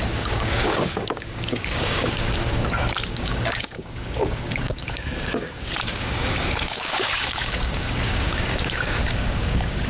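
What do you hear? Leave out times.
Low wind rumble on the microphone and water lapping around a kayak.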